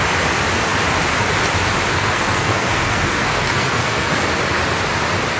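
River water rushing steadily over rocky rapids and small cascades, an even hiss without breaks.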